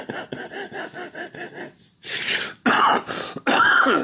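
A man coughing and clearing his throat: soft, quick pulses for about two seconds, then three harsh, loud hacks in the second half as he works to bring up phlegm.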